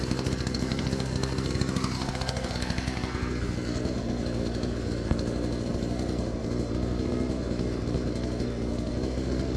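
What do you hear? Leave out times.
Gas-powered one-man post hole auger engine running at high speed while boring into the ground.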